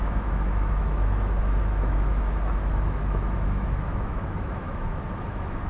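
Underground subway platform ambience: a steady low rumble with a faint hum on top. The rumble swells for a few seconds and then eases off.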